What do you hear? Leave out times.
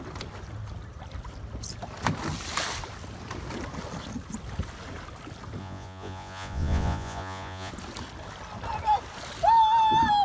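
Wind buffeting the microphone over open sea, a fluctuating low rumble.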